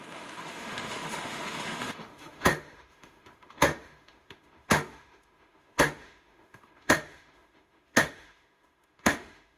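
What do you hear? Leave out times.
Short sledgehammer striking the ends of round poplar legs, driving them into holes in a half-log saw-horse beam.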